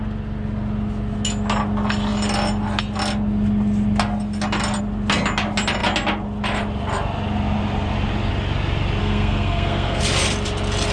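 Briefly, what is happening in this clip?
Tow truck's engine running with a steady hum.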